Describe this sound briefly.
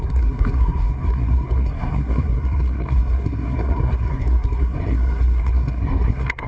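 Steady low rumble of wind buffeting and road noise on a handlebar-mounted camera as a road bike rolls along.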